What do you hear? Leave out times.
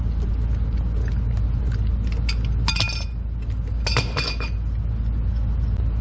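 A steady low rumble, with a pipe wrench and metal gas-pipe fittings clinking and knocking now and then.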